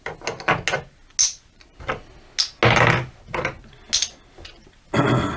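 Casino chips clicking and clacking as they are handled and stacked by hand: a string of sharp clicks, the loudest about one and a half seconds in, with longer rattles of chips about three seconds in and near the end.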